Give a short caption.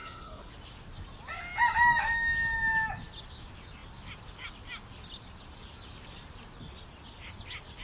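Chickens calling.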